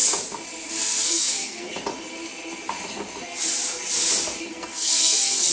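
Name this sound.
gas torch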